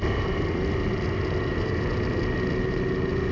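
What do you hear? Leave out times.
Motorcycle engine running at road speed under heavy wind rush on a bike-mounted camera, its pitch rising and falling with the throttle.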